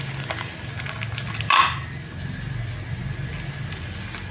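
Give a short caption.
Plastic shrink-wrap being torn and peeled off a paperback book, with scattered crinkles and handling taps.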